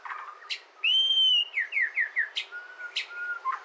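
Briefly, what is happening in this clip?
White-rumped shama (Sumatran murai batu) singing: a varied run of loud, clear whistles, arched and sweeping notes and quick rising phrases.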